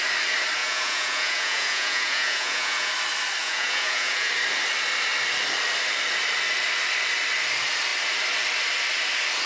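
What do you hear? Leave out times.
Handheld blow dryer running steadily, a loud, even rush of air blowing onto hair as it is brushed straight.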